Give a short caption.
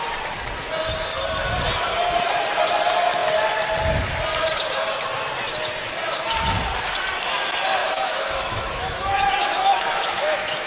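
Basketball game ambience on a hardwood court: the ball being dribbled, with a low murmur of crowd voices underneath and a few soft thumps.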